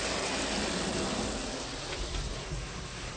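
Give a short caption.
Water spraying and splattering on a car's windows and body in a Peco car wash tunnel, heard from inside the cabin as a steady rain-like hiss.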